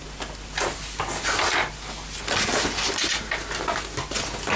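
Pages of a book being turned and handled: a series of short papery rustles and flicks.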